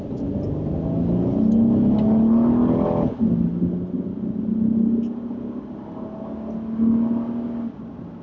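Honda J35 3.5-litre V6 of a 2009 Honda Ridgeline accelerating hard, heard inside the cab: the engine note climbs, drops suddenly about three seconds in as the automatic shifts up, climbs again, then settles near the end.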